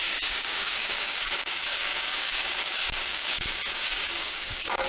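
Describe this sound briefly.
Vegetables sizzling in a hot pan.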